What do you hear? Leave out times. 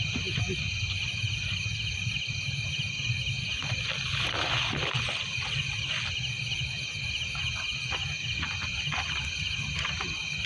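Night-time insect chorus: several steady high trills at different pitches, with a fainter pulsing trill above them, over a low steady rumble.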